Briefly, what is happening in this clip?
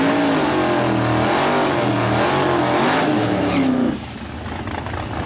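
Fox-body Mustang drag cars' engines revving.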